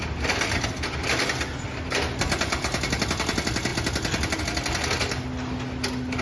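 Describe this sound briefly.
Komatsu hydraulic excavator at work, its diesel engine running with a fast, continuous rattling clatter.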